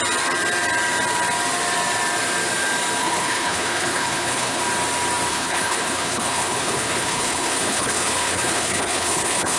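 Steady hum and hiss of running machinery on a machine-shop floor, with several faint steady whine tones over it.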